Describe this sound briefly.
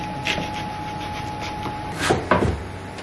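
Kitchen knife chopping a courgette on a wooden chopping board: a few separate knocks of the blade on the wood.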